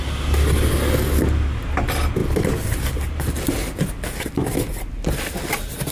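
A cardboard box being opened by hand: flaps scraping and folding back, and plastic packaging rustling, with scattered short clicks and scrapes.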